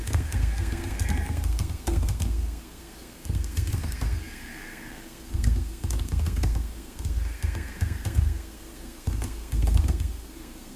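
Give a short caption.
Typing on a computer keyboard: irregular runs of key clicks with dull thuds, pausing briefly now and then.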